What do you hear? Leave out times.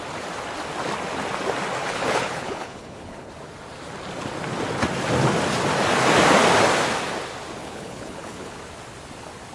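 Ocean surf.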